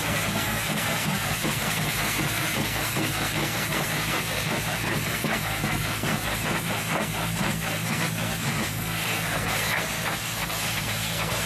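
High-pressure washer jet spraying water against a minibus's sheet-metal side panels and windows: a steady hiss that flickers as the jet sweeps across the surfaces, over a steady low hum.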